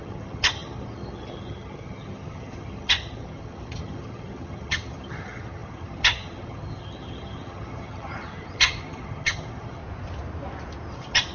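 Great spotted woodpecker giving sharp single "kik" calls, about seven spaced one to three seconds apart.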